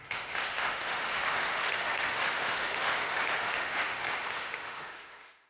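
Audience applauding at the end of a lecture, a steady patter of many hands that fades away about five seconds in.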